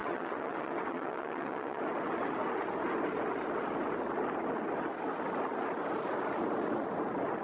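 Steady noise of a motorboat underway: the engine running evenly, mixed with wind buffeting the microphone.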